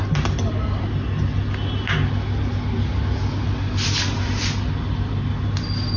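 Small objects being handled during an unboxing: a few light clicks and taps, the sharpest about two seconds in, and a brief rustle about four seconds in, over a steady low hum.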